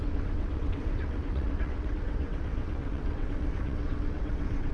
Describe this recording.
At a small river nearby an old bridge. The sound of ducks on the water and motor sounds from a boat and a plane in the distance. international city scapes - topographic field recordings and social ambiences